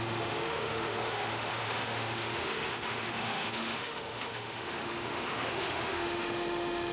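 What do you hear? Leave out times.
Wood sawdust machine running steadily: a motor hum under a broad rushing noise, its pitch wavering and dipping slightly a few times.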